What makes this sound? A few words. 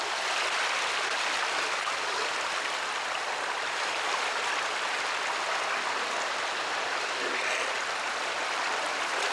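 surf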